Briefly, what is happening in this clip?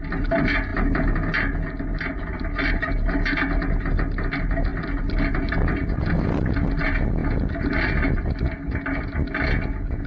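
Truck towing a trailer with a car on it, rolling slowly across a rough gravel yard.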